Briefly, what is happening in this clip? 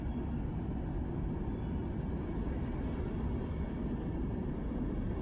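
PKP Intercity passenger coaches rolling past on the rails of an underground station, a steady loud rumble of wheels.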